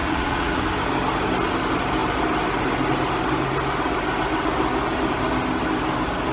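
Ram 1500's 3.6L Pentastar V6 idling, a steady low hum under an even hiss.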